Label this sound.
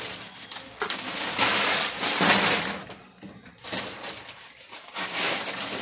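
plastic bag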